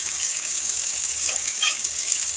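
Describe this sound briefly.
Eggplant slices frying in a little oil in a pan: a steady sizzling hiss, with a couple of faint light taps.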